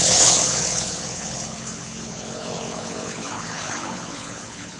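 A motor engine running steadily and fading away, as from a vehicle passing at a distance.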